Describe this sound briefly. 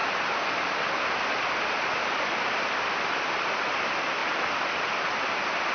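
Steady rain falling on trees, an even hiss.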